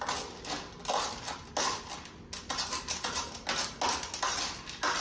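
Steel spoon scraping and clicking against a steel plate while stirring oil-coated dried maize kernels, about two strokes a second.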